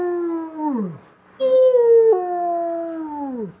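Wolf howling: two long howls, each held steady and then falling in pitch as it dies away. The first trails off about a second in, and the second starts higher and ends near the end.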